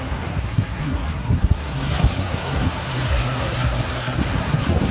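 Black Sea surf breaking and washing up a pebble beach, with heavy wind rumble on the microphone.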